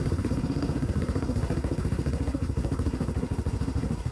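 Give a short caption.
Yamaha Warrior 350 ATV's single-cylinder four-stroke engine, with a freshly rebuilt carburetor, starting without choke and settling into a steady idle.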